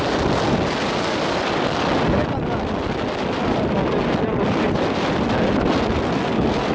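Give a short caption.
Wind buffeting the microphone, a steady loud rush, over the wash of choppy sea.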